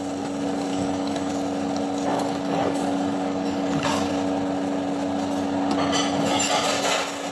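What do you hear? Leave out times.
A steady machine hum on one low, even pitch, with light crinkling and rustling of plastic cling film and plastic gloves at a few moments as raw chicken is pressed and wrapped on a wooden block.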